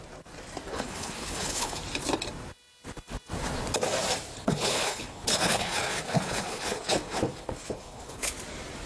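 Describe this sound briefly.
Hand scoop scraping and digging through fresh concrete in a wheelbarrow, with knocks and rasping as scoopfuls are tipped into a metal slump cone.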